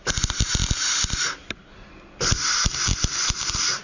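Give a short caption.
MIG welder crackling and spitting in five short runs with brief pauses between, stitch-welding a new steel inner rocker-panel reinforcement section into place.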